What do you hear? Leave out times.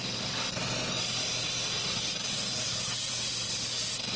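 Milling machine spindle running and cutting into the cast aluminum flask's pin ear.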